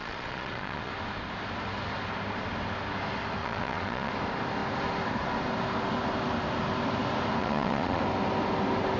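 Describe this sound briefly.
John Deere 7R.330 tractor's six-cylinder diesel engine running under load as it pulls a Krone HDP2 big square baler, with the baler's machinery adding to the noise and a steady whine.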